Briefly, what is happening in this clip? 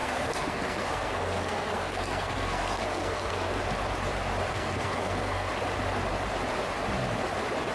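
Steady rushing of running water, like a nearby forest stream.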